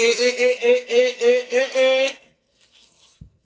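A person laughing: a run of about eight short, evenly pulsed 'ha' sounds at a fairly steady pitch, lasting about two and a half seconds.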